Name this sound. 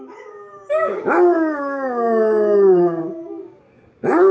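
dog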